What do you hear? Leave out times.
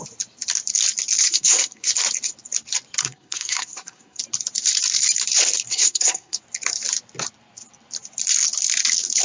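Foil wrappers of trading-card packs being torn open and crinkled, in several separate bursts, with short clicks of cards being handled in between.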